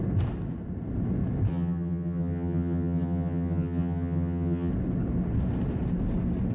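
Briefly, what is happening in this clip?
Jet airliner cabin noise heard from a passenger seat as the plane rolls along the ground.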